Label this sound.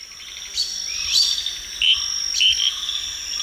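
insects and frogs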